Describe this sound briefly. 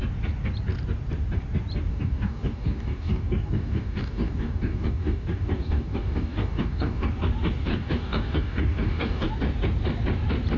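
Steam locomotive hauling a passenger train, its exhaust beating in a rapid, even rhythm over a low rumble.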